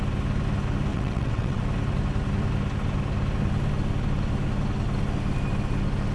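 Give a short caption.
Vehicle engine running with a steady low hum, heard from inside the cabin.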